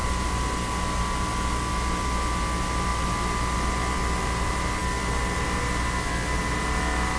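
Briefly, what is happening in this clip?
The built-in air pump of a Fieldpiece SDMN6 manometer running, a faint steady whine over a low hum, as it is stepped up to raise the pressure on a furnace pressure switch.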